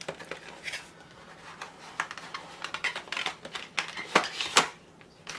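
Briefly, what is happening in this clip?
Cardboard box and clear plastic tray of a power bank's packaging being opened and handled: irregular rustling, scraping and sharp clicks.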